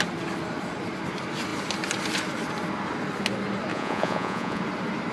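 Steady car cabin noise with a low hum, broken by a few faint sharp clicks.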